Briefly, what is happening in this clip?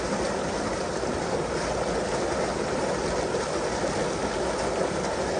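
A small waterfall cascading over boulders into a rocky stream.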